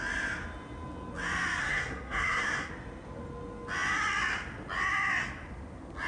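Crows cawing: seven caws of about half a second each, mostly in pairs, with short pauses between the pairs.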